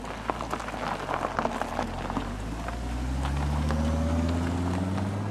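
Volvo V70R's turbocharged five-cylinder engine pulling away, its tyres crackling over loose gravel at first, then the engine note rising steadily as the car accelerates before levelling off near the end.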